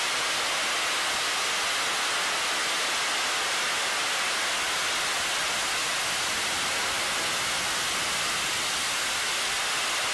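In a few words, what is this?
jetpack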